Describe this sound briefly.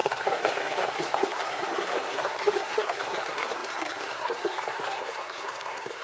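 Shallow stream running over a pebble bed.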